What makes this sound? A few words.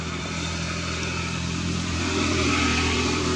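vehicle engine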